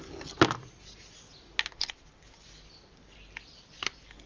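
Scattered sharp clicks and light knocks of a screwdriver and the trimmer motor's plastic fan part being handled and set down on a workbench, the loudest about half a second in and a quick cluster near the middle.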